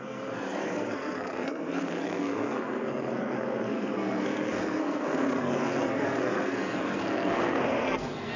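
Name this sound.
race car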